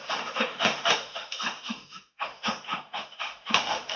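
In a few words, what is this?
bowl scraper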